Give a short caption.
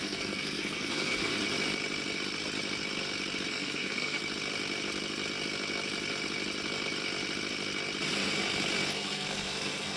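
Stihl gas chainsaw fitted with a micro mini chainsaw mill, ripping lengthwise through a cherry log.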